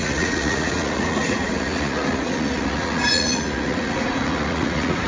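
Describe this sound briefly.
Norfolk Southern freight train's cars rolling past with a steady rumble, wheels squealing against the rails now and then in high-pitched ringing squeals.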